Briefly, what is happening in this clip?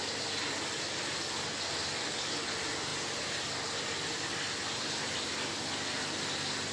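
Plastering machine pumping gypsum plaster to a spray gun.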